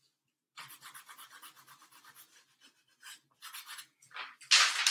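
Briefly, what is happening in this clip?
Paintbrush scrubbing across stretched canvas.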